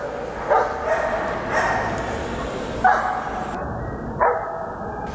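A dog barking in short, sharp yips, about seven in all, spaced roughly a second apart.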